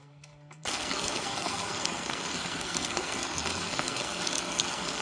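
Marinated meat sizzling on a hot griddle pan: a steady, dense hiss that starts abruptly about half a second in.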